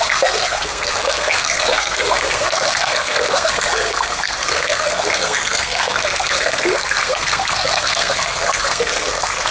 Vyžuonos, Lithuania, riverscape
stones in the river add more murmurring sound...
Utenos apskritis, Lietuva, 30 August 2019, 17:20